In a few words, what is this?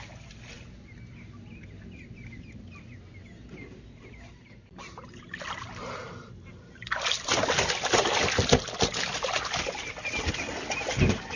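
water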